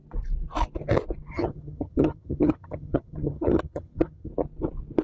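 Close-up crunching and chewing of frozen white freezer frost, with irregular sharp crunches several times a second.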